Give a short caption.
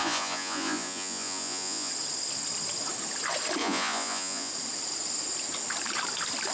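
Hands splashing and sloshing through shallow muddy water while groping for fish, in irregular bursts of splashes and trickles, over a steady high-pitched drone.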